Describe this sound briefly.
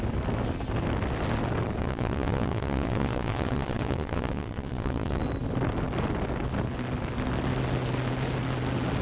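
Multirotor camera drone's motors and propellers heard from its onboard camera: a loud, steady hum holding a low pitch, mixed with wind rushing over the microphone.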